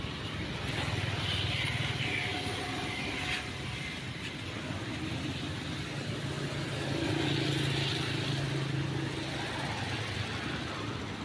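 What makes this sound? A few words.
traffic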